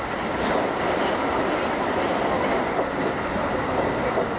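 JR local electric train running at speed across a steel truss bridge, heard from behind the driver's cab: a steady loud rumble of wheels on rails with a few faint clicks.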